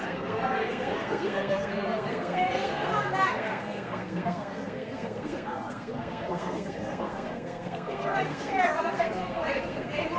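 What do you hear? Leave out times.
A roomful of people talking in pairs at once: a steady din of many overlapping conversations, with no single voice standing out.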